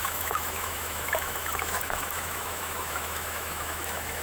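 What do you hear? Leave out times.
Stream water running.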